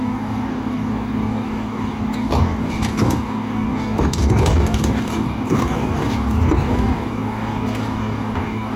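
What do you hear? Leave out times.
Rear-loader garbage truck idling while plastic trash carts are tipped into its hopper, with scattered knocks and bangs of the carts and lids against the truck.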